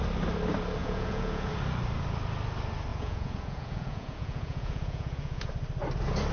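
Vespa scooter engine running while being ridden, a steady low hum. A little past the middle it turns into a rapid low pulsing for a couple of seconds, with a few short clicks near the end.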